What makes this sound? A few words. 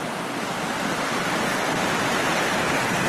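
ocean waves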